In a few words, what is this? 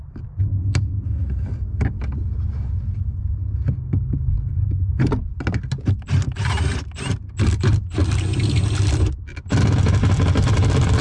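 power tool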